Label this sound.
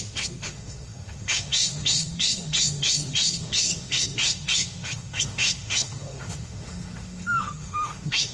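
monkey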